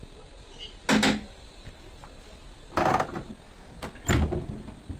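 Three separate clicks and knocks from handling and unlatching the door of an Electrolux front-loading washing machine at the end of its cycle; the last, about four seconds in, is the loudest and heaviest.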